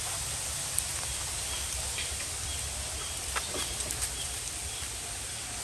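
Outdoor ambience: a steady low rumble with scattered light ticks and faint, brief bird chirps.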